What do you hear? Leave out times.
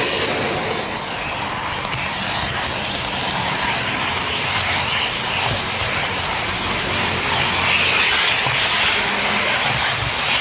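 N gauge model train running along its track, heard close up from on board: a steady rolling hiss and rattle of small wheels on rail.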